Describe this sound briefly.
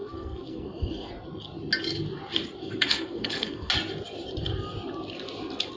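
Metal spoons clinking and scraping against steel plates as rice is eaten, in short flurries of sharp clicks, over a low steady hum.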